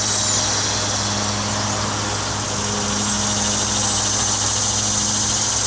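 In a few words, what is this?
diesel locomotive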